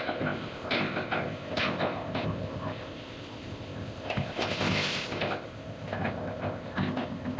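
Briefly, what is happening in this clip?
Doosan hydraulic excavator working: its diesel engine running under load while the bucket chops old oil palm trunks, a dense run of irregular cracks, knocks and crunches.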